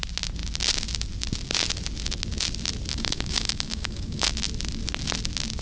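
Vinyl record's silent groove between tracks: surface hiss and crackle with scattered pops, over a low steady hum and rumble.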